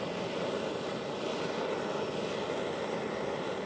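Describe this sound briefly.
Handheld gas torch on a gas canister firing.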